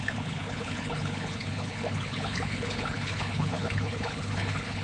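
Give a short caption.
Water trickling steadily in a crab fattening tub, over a steady low hum. A few sharp knocks stand out.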